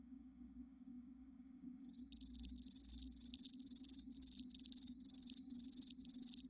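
Cricket chirping, a high, even series of about two to three chirps a second that starts about two seconds in and stops abruptly near the end, the stock 'crickets' cue for a puzzled silence. A faint low hum runs underneath.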